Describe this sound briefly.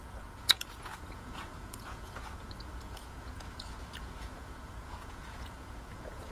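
Close-up eating sounds: a mouthful of soft semolina porridge with cherries being chewed, with scattered sharp clicks.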